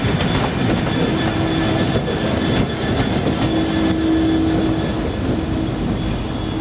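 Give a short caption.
Passenger coaches of a slow-moving train rolling over pointwork, wheels clicking rapidly over rail joints.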